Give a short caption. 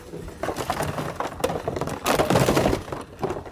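Hollow plastic goose decoys clattering, knocking and scraping against each other as they are carried and loaded.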